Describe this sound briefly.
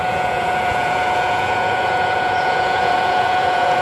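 Small battery-powered motor and fan of a whale-shaped toy bubble machine whirring steadily, with a constant hum tone, as it blows out a stream of bubbles.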